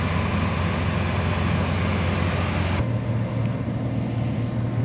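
Land Rover engine running steadily under a wide hiss. About three seconds in the sound cuts abruptly to a lower, steadier engine hum.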